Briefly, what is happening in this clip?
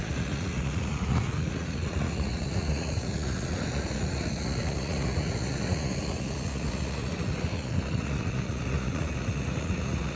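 Handheld gas torch running steadily with a continuous flame noise as it singes the fur off an animal carcass.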